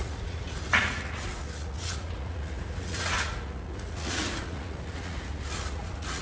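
A handful of short scrapes from a steel trowel working a sand-cement mortar bed, the sharpest about a second in, over a low steady hum.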